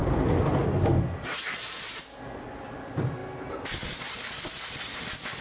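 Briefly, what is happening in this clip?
The sliding guard door of a CNC lathe rumbles open.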